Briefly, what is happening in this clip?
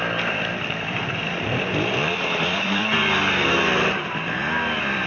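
Small moped engines revving hard under load, their pitch rising and falling again and again as they climb over loose stones.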